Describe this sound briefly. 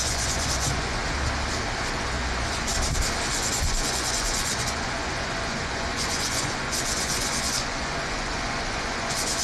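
A thin metal horn-switch contact piece rubbed back and forth on fine sandpaper to clean its contact surface.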